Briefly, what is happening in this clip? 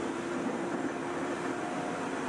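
Nagoya Municipal Subway 3000 series electric train running at speed, heard from inside the front car.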